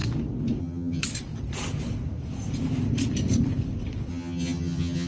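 A few scattered sharp clicks and scrapes of climbing gear and rope being handled, over a faint low steady rumble.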